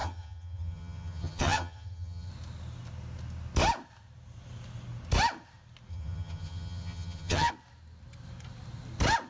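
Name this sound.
sharp sound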